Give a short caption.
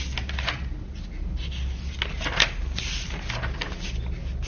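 Pages of a book being turned by hand: paper rustling and flipping in several separate turns.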